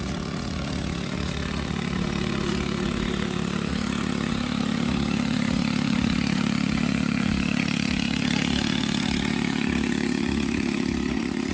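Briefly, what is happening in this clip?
Engine of a narrow wooden longboat passing by.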